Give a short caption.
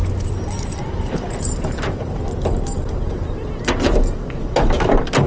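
Car keys jangling and rattling in a car's trunk lock.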